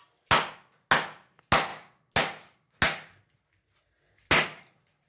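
A golf club striking a broken Kindle e-reader lying on a board: six sharp hits, about two a second, with a pause before the last one.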